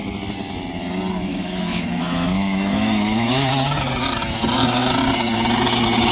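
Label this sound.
motorcycle engine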